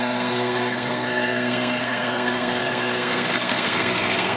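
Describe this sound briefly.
Belarus 820 tractor's diesel engine running steadily at a constant speed, with an even drone and no change in pitch.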